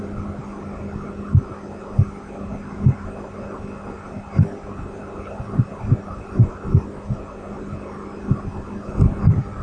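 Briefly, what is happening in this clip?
About a dozen muffled clicks and low thumps from a computer mouse and desk, at irregular intervals, over a steady low electrical hum.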